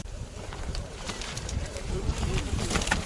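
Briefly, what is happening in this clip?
Low, steady rumble of wind on the microphone, with a few faint clicks and knocks as a mountain bike is picked slowly over rock.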